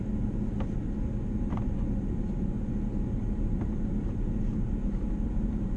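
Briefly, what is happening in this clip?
Steady low rumble of a car's engine and tyres, heard from inside the cabin while driving, with a couple of faint ticks.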